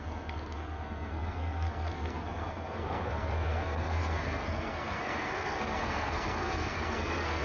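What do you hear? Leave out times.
Scania R650's 16-litre V8 diesel engine running at low revs, a steady deep rumble, as the truck rolls slowly into the workshop.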